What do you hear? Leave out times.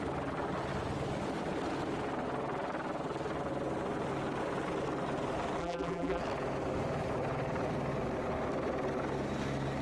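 Helicopter's rotor and engine running steadily overhead at an even, loud level while it holds an underslung load on a long line.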